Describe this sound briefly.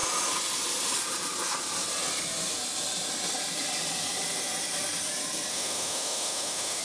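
Hypertherm air plasma cutter on a CNC table cutting steel plate.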